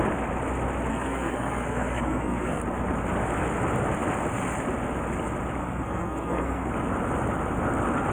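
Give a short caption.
Steady drone of a fishing boat's engine running, with a constant wash of water and wind noise over it.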